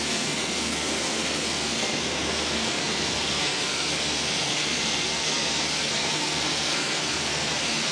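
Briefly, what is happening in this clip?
Cabin noise of a Beechcraft Duchess light twin in flight: its two propeller engines running steadily under a loud rush of air, the low drone pulsing in a slow, regular beat.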